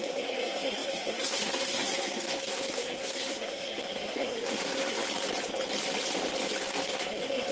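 Homemade corn sheller: a motor-driven spinning disc hums steadily while a dried corn cob is pressed against it, stripping off the kernels with harsh scraping and a rattle of loose kernels. The scraping drops out briefly a few times as the cob is lifted and turned.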